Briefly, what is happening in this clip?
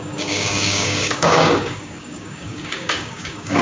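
Handling noise of a power drill being set against the plastic motorcycle fairing: two short scraping rustles, each ending in a sharp click, with a few lighter clicks between and after.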